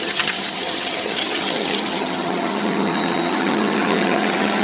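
Shark Powered Lift Away NV681UKT bagless upright vacuum cleaner running steadily as it is pushed across carpet: a constant motor hum with a rushing hiss, which is brighter for the first two seconds.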